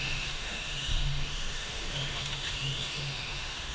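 Electric radio-controlled Formula 1 model cars racing: a high-pitched motor and gear whine that rises and falls repeatedly as the cars accelerate and brake, several overlapping. A low rumble swells at the start and again about a second in.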